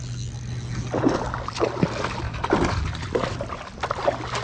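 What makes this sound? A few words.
water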